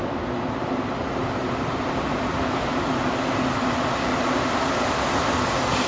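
Rubber-tyred Montreal metro train approaching through the tunnel. It makes a steady rumble with a low hum, growing slightly louder as it nears the platform.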